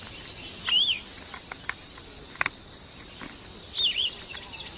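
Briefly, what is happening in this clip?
Light clicks and scratches as a raccoon paws and noses at a box turtle's closed shell, over birds calling.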